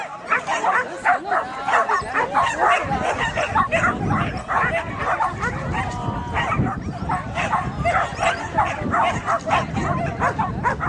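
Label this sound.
dog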